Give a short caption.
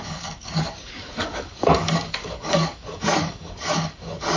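Drawknife shaving a wooden axe handle held in a shaving horse.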